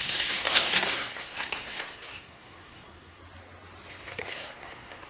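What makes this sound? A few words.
paper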